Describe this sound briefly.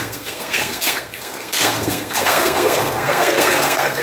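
Footsteps splashing and sloshing through water along a flooded mine tunnel, in uneven swells.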